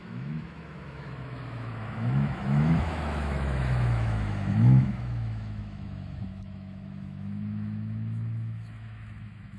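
Ford Bronco Raptor's twin-turbo 3.0-litre V6 driving past. It approaches with several short rising revs, is loudest as it passes about five seconds in, then drives away with a steady engine note that fades.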